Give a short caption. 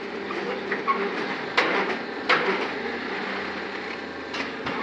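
ZCJK4-15 hydraulic concrete block machine working through its moulding cycle.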